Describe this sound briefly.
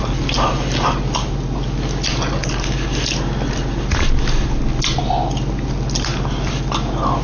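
Close-miked eating of crab legs: biting and chewing, with irregular sharp cracks and clicks as the shell sections are bitten and pulled apart.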